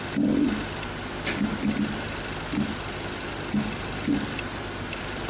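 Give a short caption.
Fingertips tapping on smartphone touchscreens while typing on the on-screen keyboards: about a dozen soft, irregular taps.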